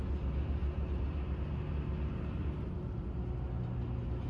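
Ferry's diesel engine running with a steady low drone while the boat manoeuvres in to dock. About three and a half seconds in, a second, slightly higher hum joins the drone.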